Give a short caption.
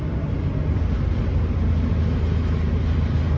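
Scania L113 bus's rear-mounted 11-litre six-cylinder diesel heard from inside the saloon, working under load as the bus gets under way and drives on, with a faint gliding whine.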